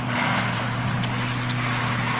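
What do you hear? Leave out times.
Dogs sniffing and panting as they meet nose to nose, in breathy surges, with small clicks over a steady low hum.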